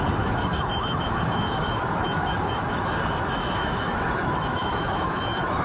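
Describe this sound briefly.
Emergency-vehicle sirens wailing over a dense, steady wash of city street noise.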